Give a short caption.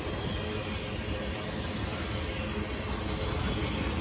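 Long mixed freight train of boxcars and tank cars rolling past close by: a steady rumble of steel wheels on rail.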